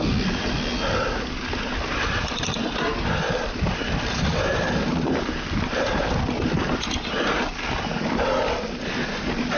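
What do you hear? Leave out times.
Mountain bike rolling over a dirt trail: tyre rumble and wind buffeting the mic, with the chain and frame clicking and rattling over bumps.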